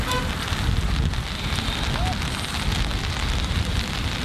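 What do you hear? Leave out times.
Wind buffeting the microphone, a steady low rumble, over an even hiss of rain.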